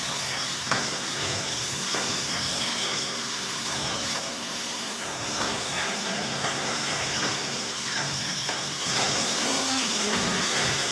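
MIG welding arc hissing and crackling steadily in a steel fabrication shop, with scattered knocks and clanks of steel and brief metallic ringing.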